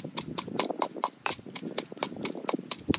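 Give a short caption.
Stone pestle pounding in a stone mortar.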